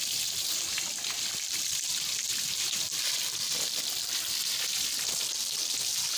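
Water from a garden hose spraying onto a cow's wet back and splashing and dripping onto the muddy ground, a steady hiss.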